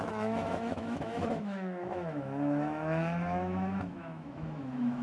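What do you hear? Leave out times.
Rally cars passing one after another, among them a Skoda Fabia R5. Each engine revs hard, its pitch dropping sharply on each downshift into the corner and climbing again as the car accelerates away.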